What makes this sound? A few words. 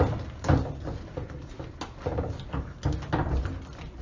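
wok stir-frying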